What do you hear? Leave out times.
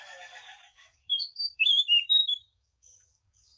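Caged anis macan thrush singing.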